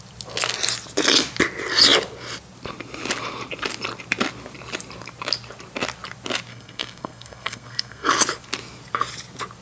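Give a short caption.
Close-miked eating of dipped soft-serve ice cream cones: sharp crunching bites through the hard coloured coating and cone, with wet chewing between.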